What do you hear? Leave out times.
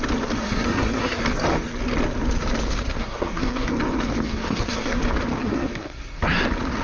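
Wind rushing over an action camera on a mountain bike riding a dirt flow trail, with a steady low rumble of tyres on dirt.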